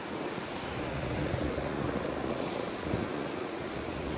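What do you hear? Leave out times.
Boeing 787-8 Dreamliner's jet engines running as the airliner rolls along the runway.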